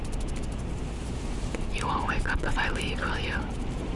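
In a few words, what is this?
whisper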